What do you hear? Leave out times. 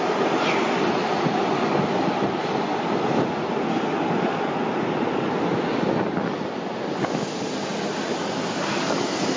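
São Paulo Metro train pulling out of an underground platform.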